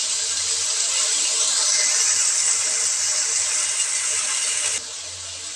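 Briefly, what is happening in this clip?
Sliced onion, garlic and ginger sizzling in hot oil in a non-stick wok.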